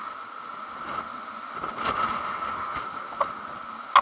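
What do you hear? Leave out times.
Hurricane wind heard muffled through an action camera's waterproof housing, a steady dull noise.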